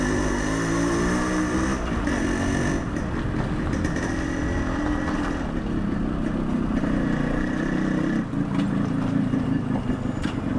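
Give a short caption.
Yamaha RX100's 98 cc air-cooled two-stroke single-cylinder engine running as the motorcycle is ridden, its pitch rising and falling with the throttle.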